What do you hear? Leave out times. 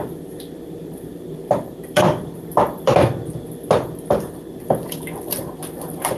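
Wooden spoon stirring thick, cheesy buffalo chicken dip in a stainless steel pot, knocking irregularly against the pot's sides.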